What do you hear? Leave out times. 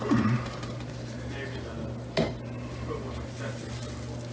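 Gloved hands handling and squeezing a plastic glue bottle.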